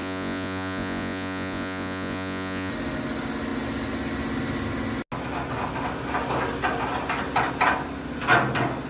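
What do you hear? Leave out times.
A small motor hums steadily.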